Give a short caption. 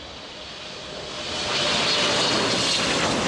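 Boeing 777-300ER's twin GE90 turbofans passing low and close on final approach with landing gear down.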